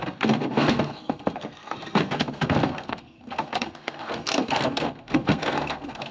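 Rapid, irregular knocks and clatter, like tools and materials being handled and struck during building work.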